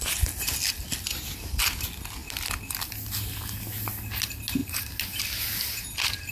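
Footsteps crunching faintly on dry fallen leaves and stony ground: irregular small crackles and crunches over a low rumble.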